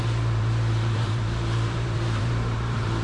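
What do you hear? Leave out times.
Small boat's outboard motor running steadily under way.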